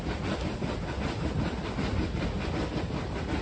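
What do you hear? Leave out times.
Steam-hauled train running, heard from a carriage window: a steady loud rumble of the carriage on the rails.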